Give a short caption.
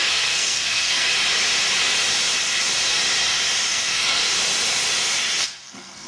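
GWR 4575-class small prairie tank locomotive No. 5552 hissing steam.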